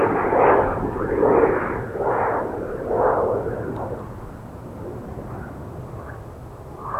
MSP Spotters Park - MSP 30L Operations from Spotters Park
Landings and takeoffs on Runway 30L at Minneapolis/St Paul International Airport recorded from the Spotters Park.
Recorded using Zoom H5